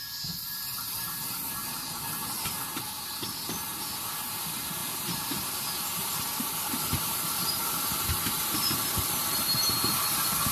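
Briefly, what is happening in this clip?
Ride-on miniature railway train running.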